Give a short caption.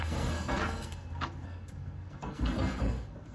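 A folding metal boarding ladder sliding out of its storage channel under a truck's body.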